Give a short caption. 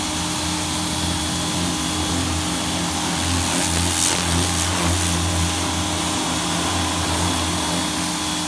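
Stiff red wheel brush scrubbing a wet wheel, a scratchy rubbing with small clicks.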